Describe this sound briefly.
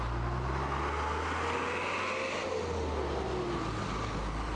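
Engine and road noise of a moving vehicle heard from inside it, a steady low engine note with tones that rise and fall as it changes speed.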